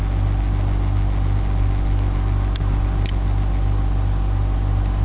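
Steady low hum with a layer of hiss, and two faint clicks about two and a half seconds in.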